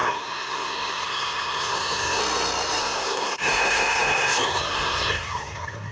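Chop saw fitted with a Diablo abrasive metal cutoff blade cutting 10-gauge 1.5-inch square steel tube. The motor starts with a quick rising whine, then the blade grinds through the tube, loudest about three and a half to four and a half seconds in, and after the cut the motor winds down with a long falling whine.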